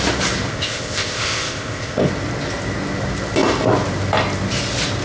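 Chicken and glass-noodle soup bubbling and simmering in a wok, a steady crackling hiss, with a few brief knocks about two to four seconds in.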